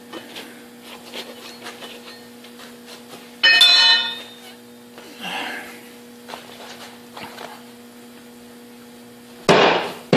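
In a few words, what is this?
casting flask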